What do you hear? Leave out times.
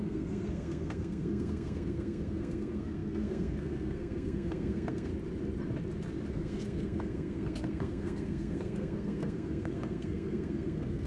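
Boeing 747-8 cabin noise while taxiing: a steady low rumble from the engines at taxi thrust and the wheels rolling over the taxiway, heard inside the cabin, with scattered light clicks and rattles.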